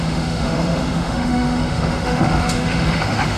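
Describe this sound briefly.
Sany crawler excavator's diesel engine running steadily as it works.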